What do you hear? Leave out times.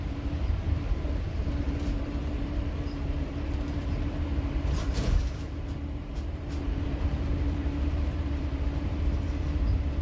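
Scania K230UB Omnilink bus's rear-mounted diesel engine and driveline heard from inside the rear of the cabin.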